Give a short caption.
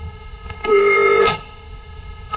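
Telephone line tone on a call-in line.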